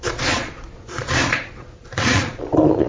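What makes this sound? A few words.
knife cutting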